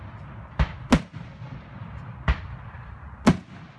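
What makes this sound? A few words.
fireworks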